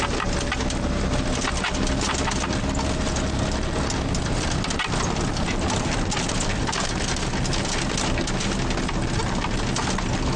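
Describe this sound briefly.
Fire engine's diesel engine running steadily under way, heard inside the cab, with constant irregular rattling and knocking from the cab and its fittings.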